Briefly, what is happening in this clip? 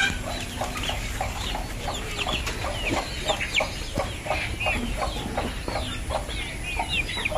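A flock of brown hens clucking and calling, with a few louder squawks standing out now and then.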